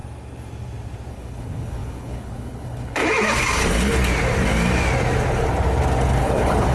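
Two coupled Minuetto diesel multiple units approaching, their diesel engines running with a steady low hum that gets suddenly much louder about two and a half seconds in and keeps building as the train nears.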